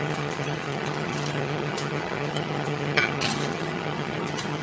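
Croutons dropped by hand onto a plate of pasta: a few scattered light clicks and clinks against the plate, over a steady low hum.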